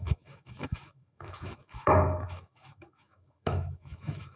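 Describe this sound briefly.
Hands kneading soft wheat-flour dough on a ceramic plate.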